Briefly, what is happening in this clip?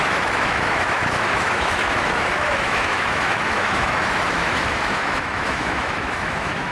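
Concert audience applauding after the final chord of a piano concerto.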